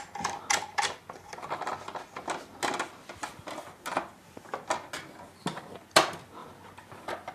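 Irregular clicks, taps and knocks of a GVM 800D LED panel light being handled on its stand, its metal frame, barn-door flaps and mount knocking as it is set up.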